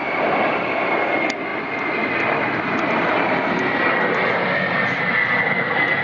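Ilyushin Il-76 four-engined turbofan jet flying low past: a steady high engine whine that slowly falls in pitch over the wide noise of the engines, growing louder as it nears.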